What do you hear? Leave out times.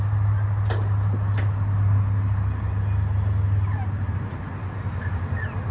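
A steady low hum carries throughout.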